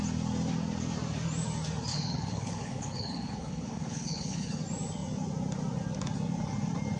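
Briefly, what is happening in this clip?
A motor vehicle drives past.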